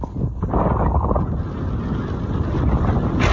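Wind buffeting a phone's microphone held at an open car window while driving, over the car's road noise, with a louder gust near the end.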